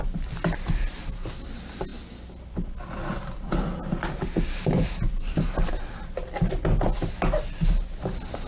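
A razor blade slitting the seal sticker on a cardboard trading-card box, then the box being turned over and handled by gloved hands: faint scraping and rustling with a few light knocks.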